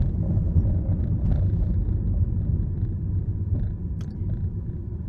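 Low rumble of a car's engine and road noise heard inside the cabin while driving, getting gradually quieter.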